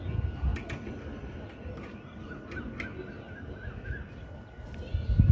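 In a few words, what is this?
wind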